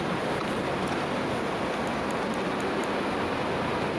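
Steady railway-station background noise, a soft even hiss, with two sharp clicks in the first second and a few faint high ticks a little later.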